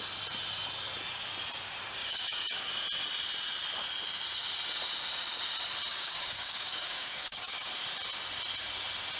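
A small narrow-gauge steam locomotive stands in steam, hissing steadily. The hiss grows louder about one and a half seconds in.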